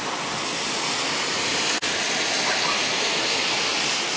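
Steady rushing hiss of hurricane wind and rain, with power lines arcing on a utility pole; the sound drops out for an instant about two seconds in.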